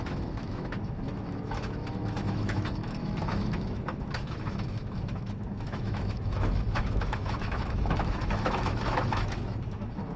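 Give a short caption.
Subaru Impreza rally car's turbocharged flat-four engine running hard, heard from inside the cabin, its note rising and falling through the gears. Gravel and stones crunch under the tyres and rattle against the underbody in a steady stream of cracks.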